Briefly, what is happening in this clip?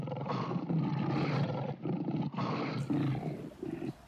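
Lions roaring over and over.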